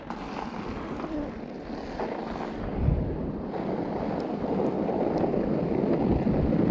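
Steady rushing noise of wind on the microphone, building slightly toward the end, with a few faint clicks.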